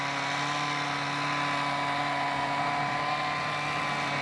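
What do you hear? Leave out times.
Small two-stroke engine of a gas-powered tree-trimming tool running at a steady high speed, a constant buzzing drone.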